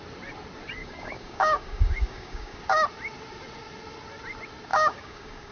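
A large waterbird honking three times, short harsh calls about a second or two apart, with faint chirps of small birds in the background and a brief low thump about two seconds in.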